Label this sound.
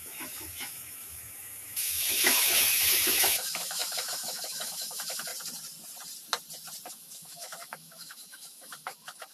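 frying masala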